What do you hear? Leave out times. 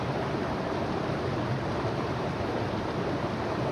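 River water flowing, a steady, even noise that does not change.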